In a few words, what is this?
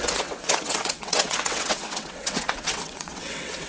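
newspaper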